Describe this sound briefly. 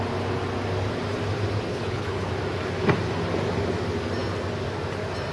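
Steady mechanical hum with a few held tones throughout.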